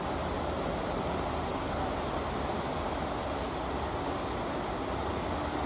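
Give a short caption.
Steady rush of breaking surf and wind.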